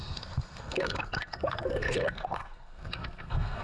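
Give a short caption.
Seawater splashing and gurgling against a swimmer's GoPro as it goes under and breaks the surface, in irregular surges.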